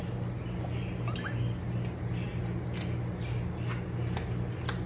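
A steady low hum in a small kitchen, with a few light clicks and taps as the olive oil bottle is handled over a stainless steel bowl of tabbouleh.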